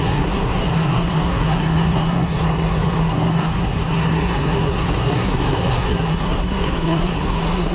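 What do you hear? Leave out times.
Aprilia Tuono V4 1100 RR's V4 engine running at a steady cruise, heard from on board the moving motorcycle. Its note holds a constant pitch.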